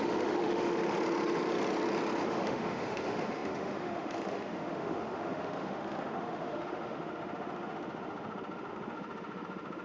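Honda Pro-kart engines running out on the circuit, the sound slowly fading as the karts move away.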